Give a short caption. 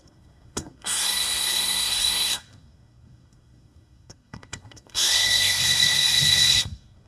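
Cordless drill-driver backing out the screws that hold a rotator beacon's motor assembly to its base.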